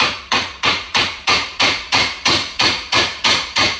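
Steady, rapid hammer blows, about three a second, on a nut threaded onto the end of a steel suspension bolt, driving the bolt out of the leaf spring bushing in a Club Car DS golf cart's front suspension. Each strike is a sharp, bright metallic clank, and the nut is there to keep the threads from being damaged.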